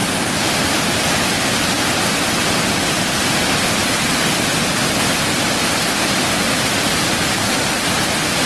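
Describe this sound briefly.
Waterfall heard close up: a loud, steady rush of white water pouring over a rock ledge.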